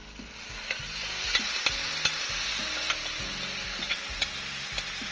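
Marinated taro (arbi) and small potatoes tipped into hot ghee and oil with fried onions, sizzling as the wet pieces hit the fat; the sizzle starts at once and swells over the first second, with a few sharp clicks against the pan.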